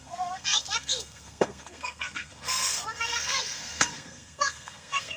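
Distant voices, in short broken calls, with a brief hissing rush about two and a half seconds in and a couple of sharp clicks.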